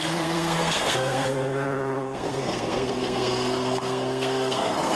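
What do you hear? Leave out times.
Ford Focus World Rally Car engine held at steady high revs.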